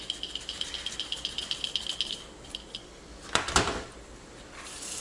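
Hard plastic and metal parts clattering and ticking in an open computer case for about two seconds, then two sharp knocks. Near the end a steady hiss of air starts, blowing dust out of the RAM slot.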